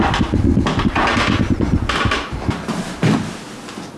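A man climbing up onto a timber loft floor: a quick run of knocks and thumps of feet, hands and body on the wood, with heavy panting, settling to quiet near the end.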